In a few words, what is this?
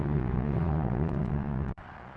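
jet aircraft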